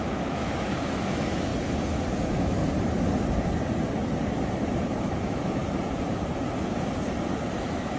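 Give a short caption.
Rough sea surf, a continuous heavy wash of breaking waves that slowly swells and eases.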